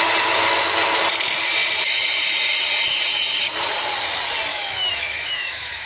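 Cordless angle grinder running at full speed, then the trigger is released about four seconds in and the disc spins down with a falling whine that fades away.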